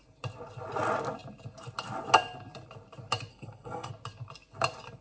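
Metal spoon stirring a small amount of liquid salad dressing in a ceramic bowl: a quick, rhythmic scraping against the bowl, with a few sharper clinks.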